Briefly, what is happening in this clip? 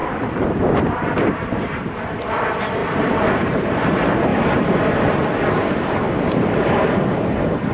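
Wind buffeting the camera microphone.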